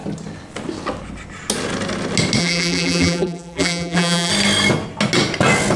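Espresso tools being handled on a counter: a run of knocks and clinks of metal and crockery, with a short hiss just after the middle.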